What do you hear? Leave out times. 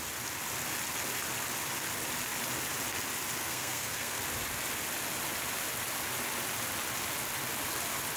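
Rain falling steadily on a street, a dense, even hiss.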